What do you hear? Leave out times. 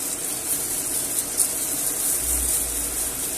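Tomato sauce and stock simmering steadily in a frying pan with sausages: an even bubbling that keeps going without change.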